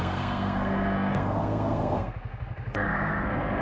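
450cc quad bike engine running at a steady speed while riding on a road, with wind and road noise. The sound changes abruptly about two seconds in, when the upper part drops away, and again near three seconds.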